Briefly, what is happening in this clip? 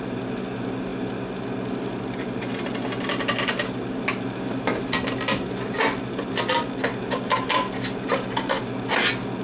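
Tin snips cutting through a copper-clad circuit board.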